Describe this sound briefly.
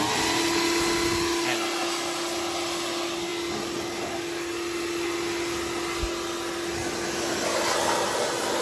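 Shop-Vac 4-gallon wet/dry vacuum running in blower mode, blowing water off a freshly washed engine bay.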